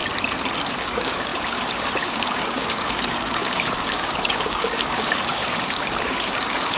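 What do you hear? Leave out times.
Small brook babbling over a rock slab: a steady wash of running water with fine trickling and bubbling.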